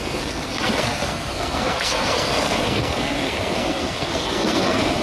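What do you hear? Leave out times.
Sea waves washing and splashing against the rocks of a breakwater, with wind buffeting the microphone.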